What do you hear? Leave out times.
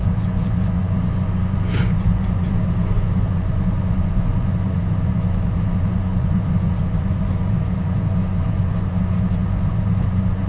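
Steady low hum of room background.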